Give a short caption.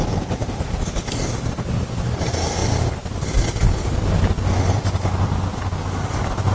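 Wind buffeting the microphone outdoors, a low, uneven rumble.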